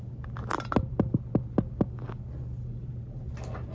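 Secateurs snipping at an orchid's plastic basket pot and root mass: one sharp snap at the start, then about seven quick sharp snaps in a second and a half, over a steady low hum.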